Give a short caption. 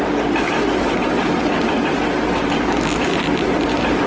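A steady mechanical hum with a held low drone, with a few faint crinkles of paper being folded and pressed along a crease.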